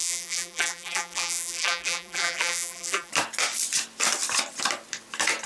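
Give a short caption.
Deck of tarot cards being shuffled by hand, overhand style.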